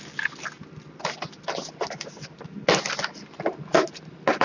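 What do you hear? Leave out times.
Plastic shrink-wrap crinkling and a cardboard trading-card box being handled and opened by hand: irregular crackles and rustles.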